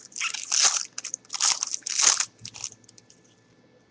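Foil football card pack wrapper being torn open and crumpled in the hands: a run of loud crinkling crackles that stops about three seconds in.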